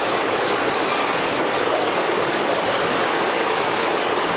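Rushing water of a lazy-river ride: a steady, even hiss with no breaks.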